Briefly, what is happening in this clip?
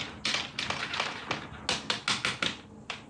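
A cat batting and tugging at a feather wand toy on a wooden parquet floor.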